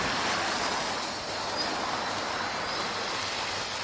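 Large multirotor agricultural spray drone flying at a distance, its propellers and motors giving a steady, even whirring hum.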